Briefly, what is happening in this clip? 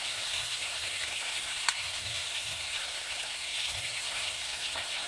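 Whole catfish frying in hot oil in a wok: a steady, even sizzle.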